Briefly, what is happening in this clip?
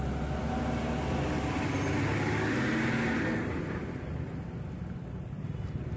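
Heavy diesel trucks passing close on a road.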